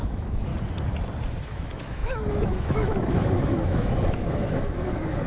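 Wind buffeting an action-camera microphone as an inflatable snow tube slides fast downhill over snow, a steady loud rush. A person's voice cries out briefly about one and a half seconds in.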